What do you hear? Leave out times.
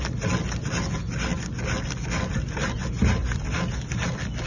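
Plastic union nut on a pool heat pump's water inlet being screwed on and tightened by hand.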